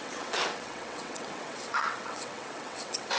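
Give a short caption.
Grooming scissors cutting a puppy's facial fur.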